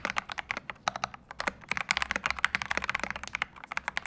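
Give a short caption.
Fast, continuous typing on a KBD67 Lite R4 custom mechanical keyboard with lubed Gateron KS-3 Milky Yellow linear switches, thick XDA PBT keycaps, and a case dampened with tape and tissue, giving the muted clack described as thocky and creamy.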